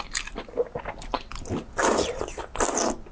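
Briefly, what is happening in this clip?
Close-miked chewing and biting of braised intestines, a run of wet, squishy mouth noises and small clicks.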